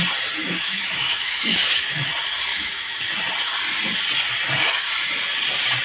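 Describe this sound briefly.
Two pencils scratching on paper as both hands scribble loops at once.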